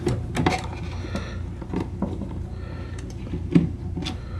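Irregular light clicks and taps of a screwdriver against screws and the plastic case of a portable radio cassette player as screws are taken out, over a faint low hum.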